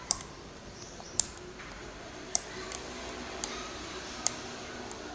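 Computer mouse clicking: about six single sharp clicks at irregular intervals of roughly a second, as pen strokes are drawn on screen, over a faint steady hum.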